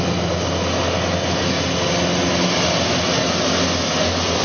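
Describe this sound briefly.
Propeller engines of amphibious firefighting planes droning steadily as the planes skim the sea surface to scoop water.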